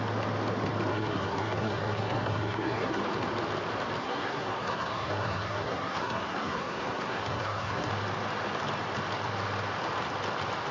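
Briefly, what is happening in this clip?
OO-scale model freight train of bogie wagons running along the layout track: a steady rolling rattle of small wheels on rail with faint clicks, under a low hum that comes and goes.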